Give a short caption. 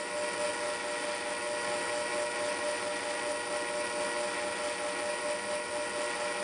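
South Bend Model A lathe running steadily under power while a taper is turned on a nut held on its spindle: an even drone with several constant tones in it.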